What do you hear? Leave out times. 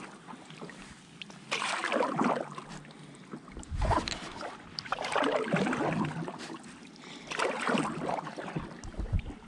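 Paddle strokes from a stand-up paddleboard.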